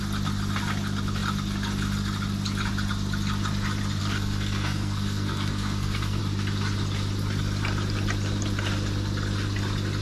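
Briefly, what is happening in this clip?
Aquarium pump humming steadily, with water running in the tank.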